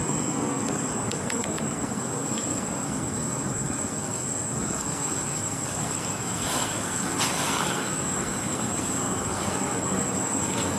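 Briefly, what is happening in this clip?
Steady high-pitched drone of insects in the forest, one unbroken tone.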